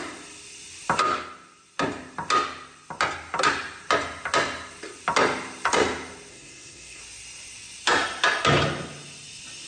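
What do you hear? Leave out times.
Repeated sharp metal bangs with a short ring, about two dozen in irregular runs, from a long steel bar striking the front cross member of a 2010 Ford F-150 to work it loose for removal.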